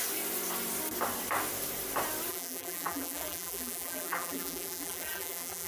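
Vegetables sizzling steadily in a frying pan, with a kitchen knife knocking on a wooden cutting board about five times, irregularly spaced, as chicken breast is sliced.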